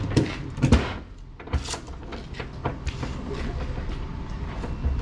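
Irregular knocks and rattles as a lashing strap is pulled and thrown over a palletised load on a truck trailer, the loudest knock about a second in.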